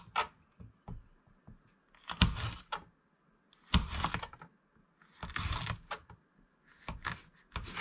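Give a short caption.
Kitchen knife slicing jalapeño peppers on a plastic cutting board.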